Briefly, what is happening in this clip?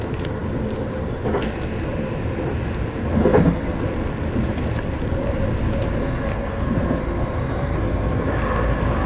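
Inside a Stadler FLIRT passenger train on the move.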